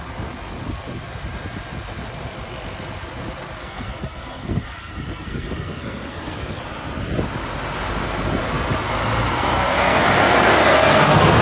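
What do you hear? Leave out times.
Fire engine's diesel engine pulling away and driving past close by. It grows steadily louder as it accelerates toward the camera.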